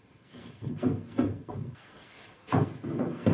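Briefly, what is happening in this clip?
Wooden chair parts knocking and rubbing as they are handled and fitted onto a metal chair frame. The sounds come in uneven spells.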